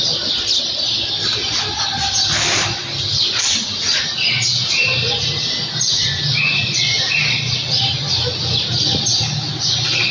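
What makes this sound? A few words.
bird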